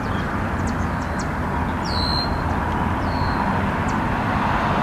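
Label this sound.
blackbird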